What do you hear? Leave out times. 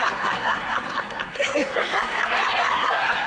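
People laughing in a large room, with scattered claps throughout.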